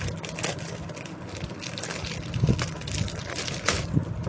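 Clear plastic packaging crinkling and crackling in irregular bursts as hands open the packet around a phone back cover.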